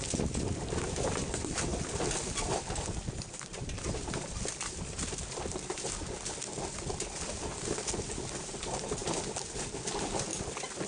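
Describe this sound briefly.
iBex saddlechariot, a pony-drawn wheelchair carriage, rolling over a steep, rutted track: a steady rumble with frequent clicks and knocks from the wheels, hooves and stones. A cooing call runs over it.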